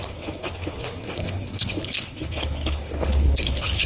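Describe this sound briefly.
Eating by hand: fingers mixing and squeezing rice with dal and omelette on a steel plate, with soft wet squelches and scattered sharp clicks, along with chewing sounds.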